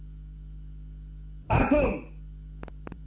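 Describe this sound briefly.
A steady low hum runs underneath.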